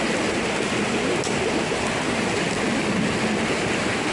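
Steady rushing of a nearby forest stream, with a few faint clicks and rustles from vine being wound and pulled tight around a wooden crossbeam.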